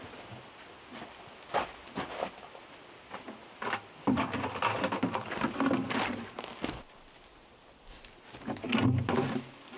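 Loose aggregate poured from a plastic bucket into a plastic mixing tub, a rain-like rushing rattle lasting about two and a half seconds from around the middle, with a second shorter burst of clattering near the end.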